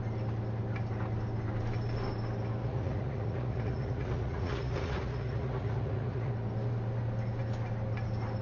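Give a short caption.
Nissan Diesel RN bus's diesel engine running steadily while the bus drives, heard from inside the passenger cabin as a constant low drone, with a few short knocks and rattles.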